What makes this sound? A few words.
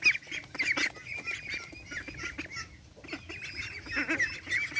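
poultry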